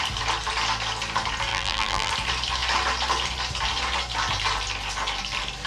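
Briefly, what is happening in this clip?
Chicken pieces in a starch-and-flour coating deep-frying in a pot of hot oil.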